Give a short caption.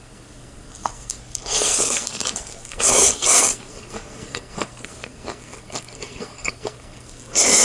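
A person slurping rice noodles and chewing close to the microphone: a few short loud slurps spread through.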